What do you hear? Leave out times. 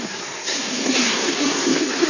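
A thin stream of water runs steadily from a bathroom tap into a ceramic sink.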